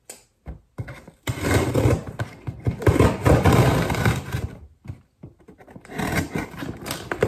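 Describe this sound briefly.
A cardboard shipping box being handled and opened: thunks, scraping and tearing of cardboard, in several bursts separated by short silences.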